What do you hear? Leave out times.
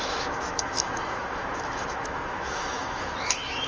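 Hands wrapping electrical tape around a battery charger's transformer: small handling clicks and a couple of brief rasps of tape over a steady hiss.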